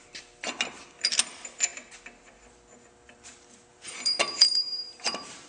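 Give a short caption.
Steel cone adapter, spacers and nut being slid onto an Ammco brake lathe arbor against a brake rotor: a series of metal-on-metal clinks and scrapes, some ringing briefly.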